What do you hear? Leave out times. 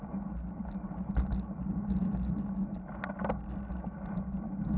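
Steady, loud road noise from a bicycle-mounted camera on a highway climb: wind rumbling on the microphone, with motor traffic on the road.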